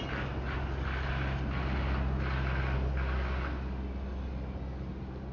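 Steady low engine-like drone with a hiss on top, swelling slightly and then fading over the last few seconds.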